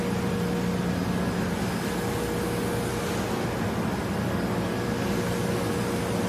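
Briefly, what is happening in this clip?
Automatic door-panel sanding machine running: a steady motor hum with a constant low tone, under the hiss of its rotating abrasive brush heads sanding the panel surface.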